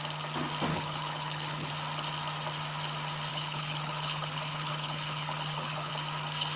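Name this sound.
lathe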